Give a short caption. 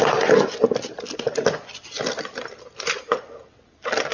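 Small handbag items being handled on a table. Scattered clicks, taps and short rustles come from a plastic cream jar's lid and other small items.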